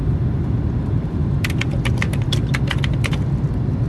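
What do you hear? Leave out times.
Jet airliner cabin noise on the landing approach: a steady low rumble of engines and airflow.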